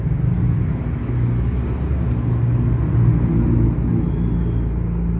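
Steady low rumble of a running engine, growing louder through the middle and easing off near the end.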